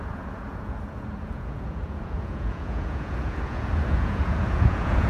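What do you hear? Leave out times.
Keihan electric train rolling slowly along the depot track toward the listener.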